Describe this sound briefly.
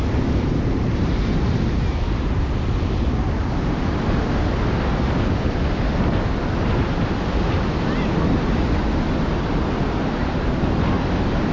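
Ocean surf washing onto a sandy beach, with wind rumbling on the microphone and beachgoers' voices in the background. The sound is steady throughout.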